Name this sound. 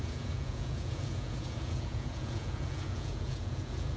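diesel locomotive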